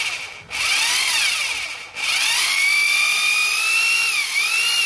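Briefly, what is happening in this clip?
Corded SDS rotary hammer drill running free with no bit load, in four separate runs. Its motor whine rises and falls in pitch as the variable-speed trigger is squeezed and eased.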